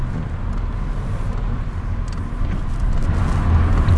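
Car engine and road noise heard from inside the cabin while driving: a steady low rumble that grows a little louder about two-thirds of the way through.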